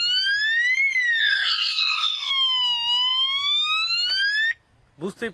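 Motorcycle anti-theft lock's alarm siren sounding: one tone that sweeps up, falls slowly, then rises again before cutting off suddenly about four and a half seconds in.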